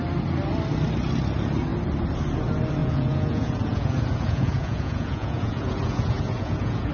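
Steady low rumble of motor vehicle engines and road traffic.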